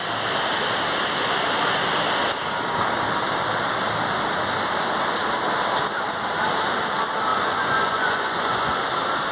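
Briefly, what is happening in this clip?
Steady rain falling on paving and parked cars: a dense, even hiss of rain.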